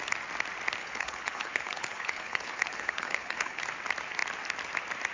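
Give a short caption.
Theatre audience applauding: dense, steady clapping of many hands.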